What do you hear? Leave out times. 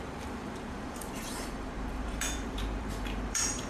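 A metal spoon clinking and scraping in a white ceramic rice bowl.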